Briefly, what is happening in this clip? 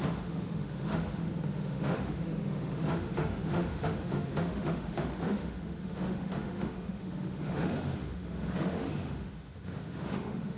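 Ducati Panigale V4 SP2's 1103 cc V4 engine, breathing through an Arrow aftermarket exhaust with the catalytic converter removed, idling.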